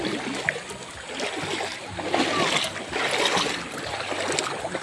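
Shallow water washing and trickling over coarse sand and shell grit at the water's edge, swelling to a louder wash about halfway through.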